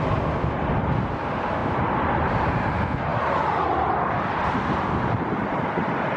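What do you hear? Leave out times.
Motorway traffic going by, mixed with heavy wind rumble on the microphone; no clear engine note stands out.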